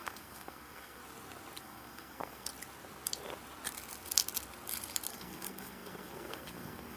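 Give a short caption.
Close-up mouth sounds of a person biting and chewing crispy fried milkfish (bangus).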